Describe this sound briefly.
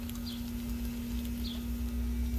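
Hash browns frying on a propane flat-top griddle: a steady sizzle with a few sharp pops, over a constant low hum. A few short bird chirps are heard in the background.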